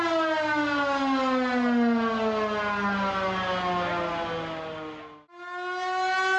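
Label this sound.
siren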